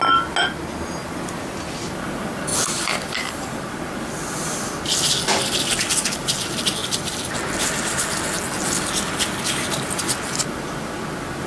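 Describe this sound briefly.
Granulated sugar sprinkled over the surface of a custard pudding with a soft rustle.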